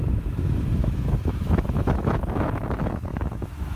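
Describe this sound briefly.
Motor vehicle on the move, engine running under wind buffeting the microphone.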